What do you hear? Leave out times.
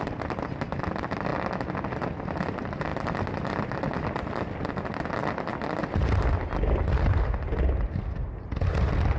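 Fireworks display.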